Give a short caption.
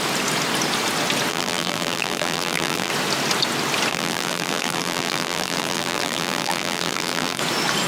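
Forest field recording of water: a steady patter of dripping drops over flowing, trickling water.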